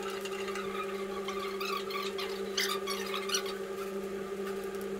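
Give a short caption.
Computer keyboard typing in several short bursts of clicks, over a steady hum.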